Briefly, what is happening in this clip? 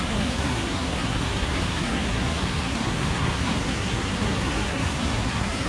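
Steady rushing of a rocky whitewater cascade on a river, an even noise without pauses.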